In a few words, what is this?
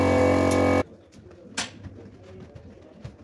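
air compressor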